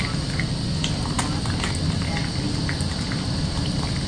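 Tap running a thin stream into a bathroom sink while soapy hands rub a wet bar of soap, with scattered wet clicks and squelches from the lather.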